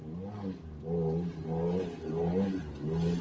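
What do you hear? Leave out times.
Full-size SUV's engine revving hard through mud.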